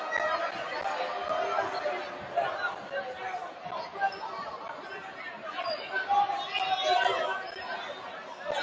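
Spectators chattering in a gymnasium, many overlapping voices with no single clear speaker.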